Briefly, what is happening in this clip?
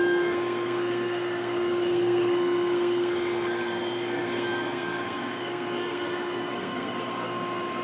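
Portable carpet extraction machine running with its motorized rotary cleaning head on the carpet: a steady vacuum drone with a strong hum.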